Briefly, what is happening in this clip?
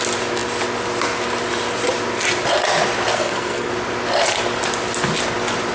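A handful of short clicks and knocks as welding gear is handled: a welding helmet flipped down and a MIG torch being positioned. The welding itself has not yet started, and a steady hum runs underneath.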